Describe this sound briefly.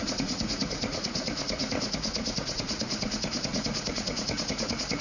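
Small vertical steam engine running on compressed air at about 1 bar: a rapid, even beat of exhaust puffs with a steady hiss of escaping air.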